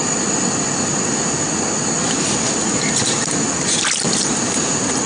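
Small wet roach being landed from an ice-fishing hole and handled: a few faint wet clicks and splashy rustles, with a short cluster of sharper clicks about three and a half seconds in, over a steady hiss.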